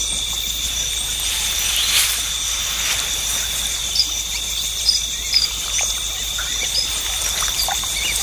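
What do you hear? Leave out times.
Night ambience of insects trilling steadily at a high pitch.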